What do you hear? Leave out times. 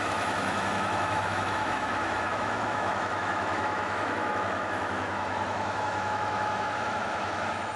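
GB Railfreight Class 66 diesel locomotive's EMD two-stroke V12 running steadily as it hauls hopper wagons close past.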